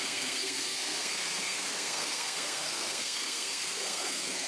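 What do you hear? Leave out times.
Pressure washer spraying water onto a car's front frame: a steady hiss of spray over the washer's steady motor hum.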